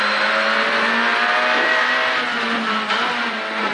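Renault Clio R3C rally car's 2.0-litre four-cylinder engine running hard at high revs, heard from inside the cabin together with road noise. The engine note climbs slightly, then eases off in the second half.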